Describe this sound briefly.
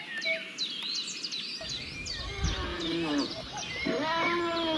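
Birds chirping and calling, many short rising and falling notes.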